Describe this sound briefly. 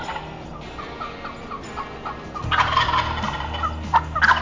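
Wild turkey gobbler gobbling loudly, four gobbles with the last three in quick succession, between short runs of quick yelping call notes.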